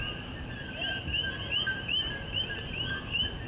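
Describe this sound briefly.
Night chorus of frogs and insects: rapid, evenly repeated chirps at two pitches over a steady high insect hum.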